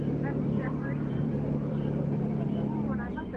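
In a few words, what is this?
boat motor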